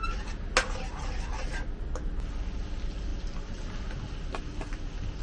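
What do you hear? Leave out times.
Pork belly and aromatics (ginger, garlic, Sichuan peppercorns, star anise, dried chilies) sizzling steadily in oil in a wok, being fried until fragrant.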